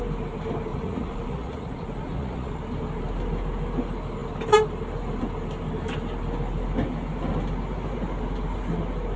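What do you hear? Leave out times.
Vehicle engine and road noise heard from inside the cab while driving slowly, with a faint steady whine.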